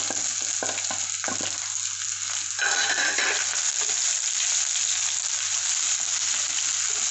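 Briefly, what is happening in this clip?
Sliced shallots and chillies sizzling in hot coconut oil, stirred with a wooden spatula that scrapes and taps against the pot.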